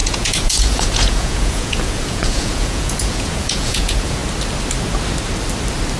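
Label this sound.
computer keyboard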